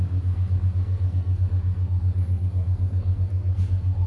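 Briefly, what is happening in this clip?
Underfloor diesel engine of a Pacer railbus heard from inside the carriage: a loud, low, steady drone with a fast regular pulse.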